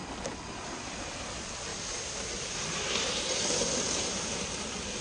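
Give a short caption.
Wind buffeting the microphone over the wash of small waves at the shoreline.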